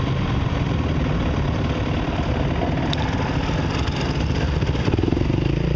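Trail bike engine running at low speed close to the microphone, with a second dirt bike's engine joining in a little past the middle as more riders pull up.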